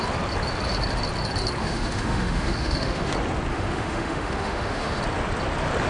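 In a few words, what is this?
sea waves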